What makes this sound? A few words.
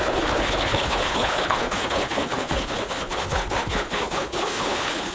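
water spray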